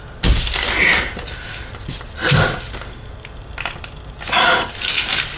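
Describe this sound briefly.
A woman's faint breathing.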